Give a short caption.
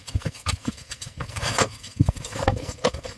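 Hollow knocks and clicks of a pine box and a paint tin being handled on a workbench.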